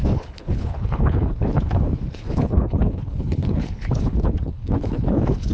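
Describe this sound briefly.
Wind buffeting the microphone over the irregular rustle and slap of a wet nylon trammel net being hauled hand over hand over the boat's side.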